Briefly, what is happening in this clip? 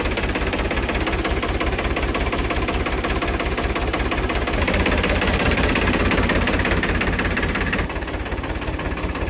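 Powertrac Euro 50 tractor's diesel engine idling steadily with an even, fast low beat.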